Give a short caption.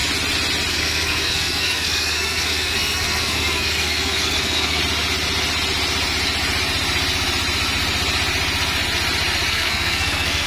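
Band sawmill running with a steady machine drone, its blade cutting lengthwise through a sengon log.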